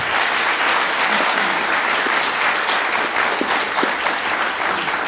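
Audience of schoolchildren applauding, breaking out all at once and keeping on steadily and loudly.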